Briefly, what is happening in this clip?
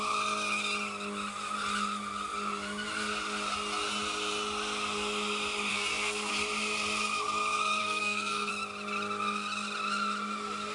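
BMW E30 coupe doing burnout donuts: the engine held at steady high revs while the spinning rear tyres screech without a break.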